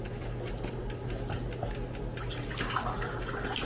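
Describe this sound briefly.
A wall clock ticking steadily over a low hum.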